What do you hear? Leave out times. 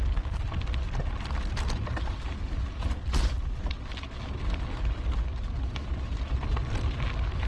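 Wind buffeting the microphone on a moving bicycle, a heavy steady low rumble, with bicycle tyres crunching over a dirt track and scattered knocks from bumps.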